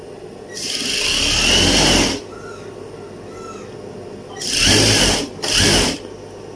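Electric sewing machine stitching a seam in stretch fabric in three runs: a longer one about half a second in that speeds up as it goes, then two short runs close together near the end, with a steady low motor hum between them.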